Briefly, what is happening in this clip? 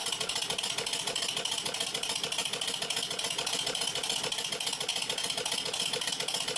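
Miniature 0-6-2 'Metre Maid' (Sweet Pea-type) steam locomotive chassis running on compressed air: rapid, even exhaust beats with the clatter of its valve gear and motion, driving the axle pump on test.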